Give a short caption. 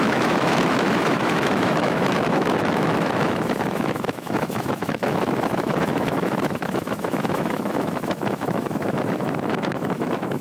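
Brasier Brooklands racing car under way, its engine running steadily beneath heavy wind buffeting on the microphone.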